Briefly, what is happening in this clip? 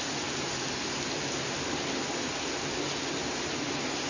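Heavy tropical downpour falling steadily, a dense, even hiss of rain that holds at the same level throughout.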